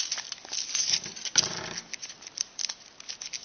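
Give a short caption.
Foil wrapper of a Kinder Surprise egg crinkling and tearing as it is peeled off by hand, in several bursts of rustling with pauses between.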